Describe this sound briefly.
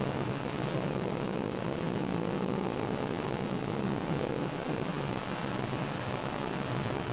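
Rushing stream water mixed with small step-through motorcycle engines running and revving as the bikes ford the shallow river, with the engine hum swelling and fading.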